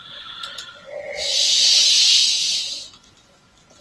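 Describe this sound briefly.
Several bursts of breathy hissing noise picked up by a video-call microphone.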